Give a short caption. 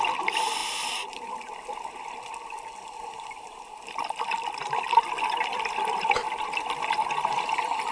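A scuba diver breathing through the regulator, heard underwater: stretches of bubbling exhalation and short hissing inhalations come in a slow, repeating cycle over a steady underwater background.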